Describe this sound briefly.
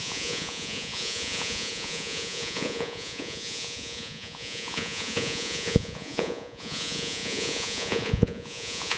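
Two Air Hogs Hyper Tracks remote-control tracked toy vehicles driving on a hardwood floor: the steady, high-pitched whir of their small electric motors and plastic tracks, dipping briefly a few times.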